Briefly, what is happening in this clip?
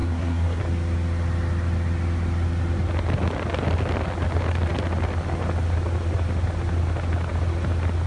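Single-engine light aircraft's piston engine and propeller droning steadily, heard inside the cabin.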